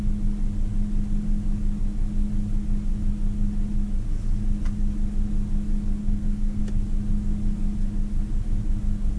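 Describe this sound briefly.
Car engine idling, heard from inside the cabin while the car is stopped: a steady, slightly pulsing hum.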